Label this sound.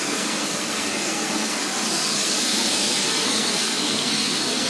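background noise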